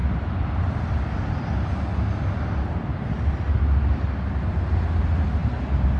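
Steady outdoor background noise: a low rumble that rises and falls under an even hiss, a little louder about three and a half to four and a half seconds in.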